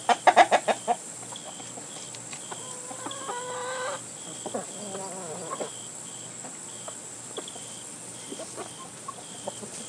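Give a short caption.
Chickens clucking and calling in short, separate bouts.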